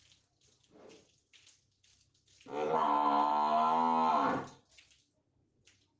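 Murrah buffalo calling: one long moo of about two seconds, starting near the middle, its pitch dropping as it ends. A few faint clicks come before it.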